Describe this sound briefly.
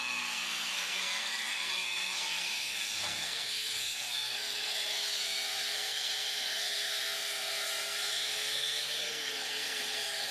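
Angle grinder cutting through the old mild-steel exhaust pipe, a steady high grinding hiss.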